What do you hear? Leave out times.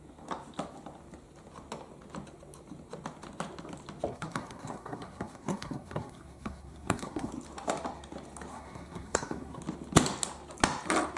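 A small woodworking chisel scraping and cutting into the plastic tabs inside a toy telehandler's body: a run of small clicks and scrapes.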